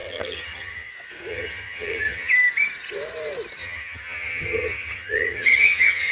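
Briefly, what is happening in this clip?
Several songbirds chirping and singing over a faint outdoor background.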